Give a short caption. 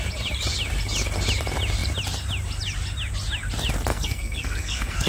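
Jungle bush quail call.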